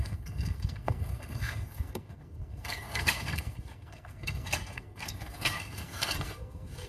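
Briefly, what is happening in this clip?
Car engine running, a low uneven rumble, with irregular clinks and knocks over it.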